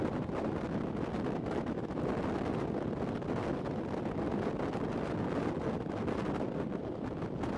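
Wind rushing over the microphone at the open window of a moving passenger train, mixed with the steady running noise of the train on the rails.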